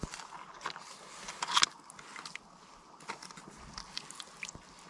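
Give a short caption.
Dog chewing on a wooden stick: faint, irregular crunching and cracking.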